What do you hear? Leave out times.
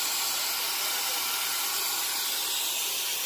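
A steady, even hiss, strongest in the high range, running without a break.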